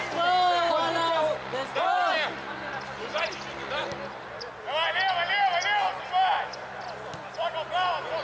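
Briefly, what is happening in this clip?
Players and coaches on a football pitch calling out to each other, in short shouts throughout.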